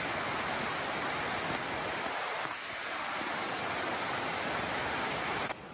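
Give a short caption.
Heavy rain falling, a dense steady hiss.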